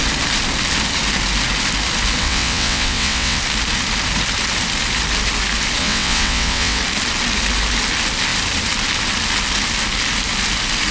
wien x - columbusplatz
wien x: brunnen am columbusplatz
Vienna, Austria, 29 September 2014, 10:41